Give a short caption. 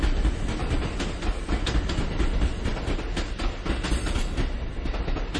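JR East E653 series 1000 electric multiple unit pulling out of the station and running past, its wheels clacking over rail joints.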